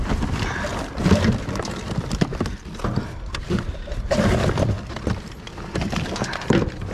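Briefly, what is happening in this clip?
Rummaging through junk in a full dumpster.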